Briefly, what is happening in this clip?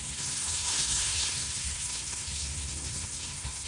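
Masala-rubbed Indian mackerel frying in hot oil in a pan: a steady sizzle that swells as more fish are laid in.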